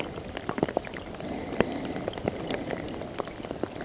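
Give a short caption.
Rain falling on a river and on a waterproof jacket: a steady patter with small scattered ticks and the rustle of the jacket's sleeves as the hands work.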